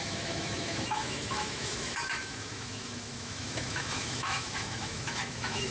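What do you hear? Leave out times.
Noodles frying on a large flat iron griddle, a steady sizzle.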